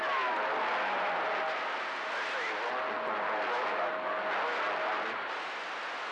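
CB radio receiver on channel 28 hissing with band noise during skip conditions, open with nobody transmitting. A thin steady whistle from a carrier beat comes in twice, and faint warbling tones glide in pitch under the hiss.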